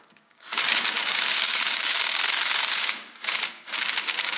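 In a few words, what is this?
impact driver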